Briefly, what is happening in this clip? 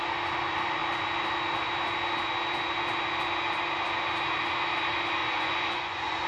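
Boeing 767-300ER freighter's GE CF6 turbofans running at taxi power: a steady jet rush with a high whine on top.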